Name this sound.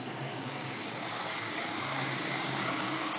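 model train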